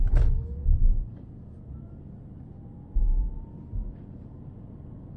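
Car driving, heard from inside with a steady low road rumble. Heavy low thumps come in the first second and again about three seconds in, with a sharp click about half a second in and a faint pitch rising slowly in the middle.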